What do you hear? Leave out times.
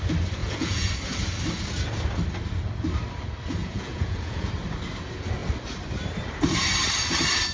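Freight train of tank cars rolling past: a steady low rumble of steel wheels on rail with a few knocks.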